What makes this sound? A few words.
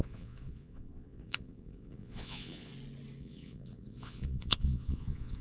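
trolling motor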